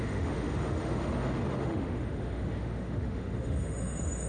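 City street traffic: a steady low rumble of passing cars, buses and trucks, with a brief high-pitched squeal near the end.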